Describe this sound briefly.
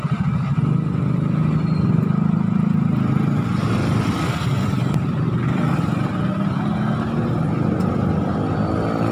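Motorcycle engine running through slow traffic over a steady low rumble.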